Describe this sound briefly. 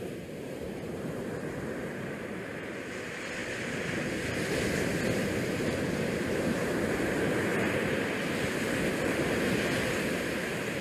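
Wind rushing over the microphone, swelling and easing in slow gusts.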